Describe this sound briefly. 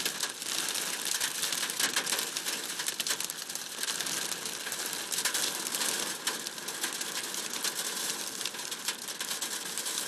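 Dime-size hail mixed with rain pelting the sheet metal of a Nissan pickup, heard from inside the cab: a dense, rapid patter of sharp snaps.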